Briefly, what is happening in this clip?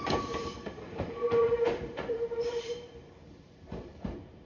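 JR Shikoku 7000 series electric railcar rolling slowly over station pointwork: wheels clicking over rail joints and switches, with a steady wheel squeal.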